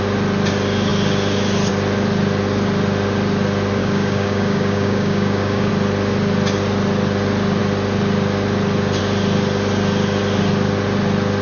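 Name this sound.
vacuum pump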